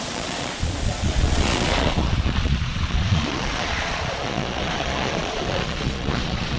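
Wind buffeting the microphone while a snowboard slides and scrapes over packed, tracked snow on a downhill run, as a steady rushing hiss. The low wind rumble gets stronger about half a second in.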